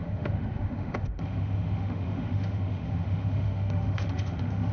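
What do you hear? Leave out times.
A steady low mechanical hum throughout, with scattered light clicks and clinks of food prep: cut tomato and tofu going into a glass bowl and mushrooms handled on a wooden cutting board.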